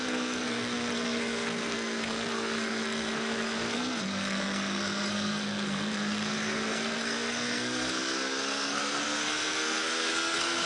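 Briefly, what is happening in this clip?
Aprilia RSV4 Factory's V4 engine running at speed on track, heard from the rider's seat with wind noise. The engine note rises and falls slowly, with a few quick dips in pitch.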